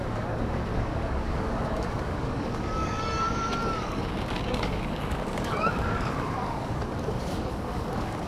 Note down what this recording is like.
Waiting for a ride back to a family member's house after a missed flight. Every part of the Newark airport was packed due to labor day weekend, including the pickup zone. People are heard walking by with their luggage as cars move from left to right in front of the recorder. [Tascam Dr-100mkiii onboard uni mics]